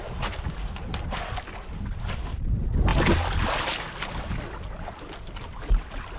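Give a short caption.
Wind buffeting the microphone over water sloshing and splashing against the hull and bamboo outrigger of a small fishing boat.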